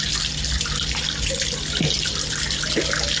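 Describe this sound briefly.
Water trickling and dripping from a garden pond fountain, with scattered small drips and plops over a low steady hum.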